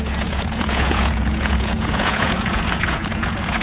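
Steady crackling, rustling noise close to the microphone, with a low rumble underneath. It starts suddenly at the beginning and covers the field sounds.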